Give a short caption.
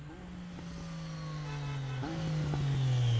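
Triumph Street Triple 765 R's inline three-cylinder engine through an Akrapovic carbon-titanium slip-on exhaust, on a fly-by. The engine note grows louder as the bike comes on and falls in pitch as it passes.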